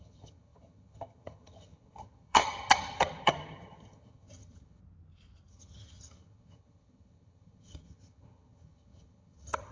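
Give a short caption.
Small hard-plastic toy pots, lids and utensils handled and set down on a tabletop: groups of light clacks and knocks.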